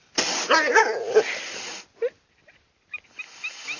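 A domestic cat hissing, with a bending yowl in the hiss, lasting over a second from about half a second in. Near the end come a few short high cries.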